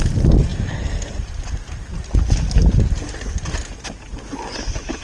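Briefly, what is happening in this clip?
Freeride mountain bike ridden fast over pavement and asphalt, heard from a bike-mounted camera: wind on the microphone and tyre rumble, broken by sharp clicks and knocks from the bike.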